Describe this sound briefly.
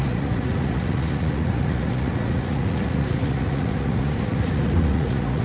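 Steady engine and road rumble inside a moving passenger bus.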